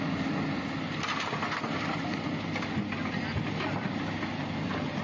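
SANY hydraulic excavator running steadily while it loads soil into a dump truck bed. Soil and stones land in the bed with knocks and crackles, a cluster of them about a second in and a few more later.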